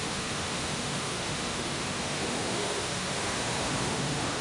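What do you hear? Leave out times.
High-pressure car-wash spray wand hissing steadily as its water jet rinses a car's painted panels.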